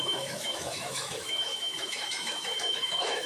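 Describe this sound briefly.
Wooden Persian-wheel (rehat) gearing, driven by a pair of bulls running round it, clattering continuously, with a thin, steady, high squeal through much of it. Three short, louder bursts of high hissing noise break in.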